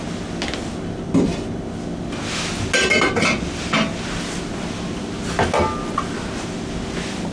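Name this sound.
water tap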